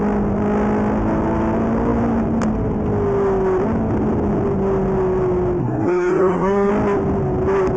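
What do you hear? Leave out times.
Ferrari 458 Italia's V8 engine driven hard, heard from inside the cabin: loud, its note climbing and falling over and over as the car accelerates, lifts and brakes around the track.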